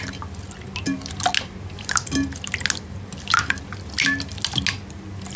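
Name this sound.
slime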